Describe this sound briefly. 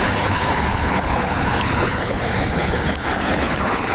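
Diesel engines of rear-loader garbage trucks running as they drive past on a city street, along with passing traffic.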